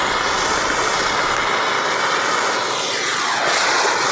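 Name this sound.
blowtorch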